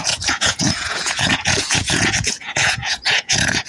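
Small black dog making short play growls and huffs close up, several a second in quick, irregular succession.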